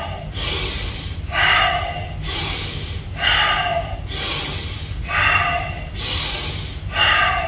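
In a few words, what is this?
breathing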